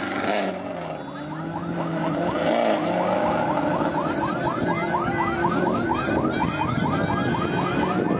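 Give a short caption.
Rally cars on a dirt race course, engines revving hard and passing one after another, the pitch climbing and dropping with gear changes.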